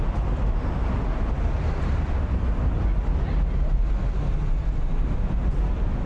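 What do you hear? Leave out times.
City street ambience picked up while walking: a steady low rumble of traffic and wind on the microphone, with indistinct voices of passers-by.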